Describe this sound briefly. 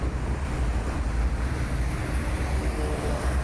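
Steady rumble of busy highway traffic, cars and trucks passing continuously.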